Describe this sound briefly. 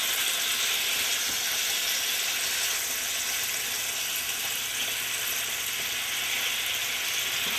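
Fish curry gravy sizzling steadily in a nonstick pan as a slotted spatula turns the fish, with a few faint knocks of the spatula against the pan.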